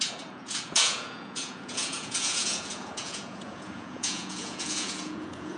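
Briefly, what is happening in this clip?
Galvanized metal farm gate being unlatched and swung open.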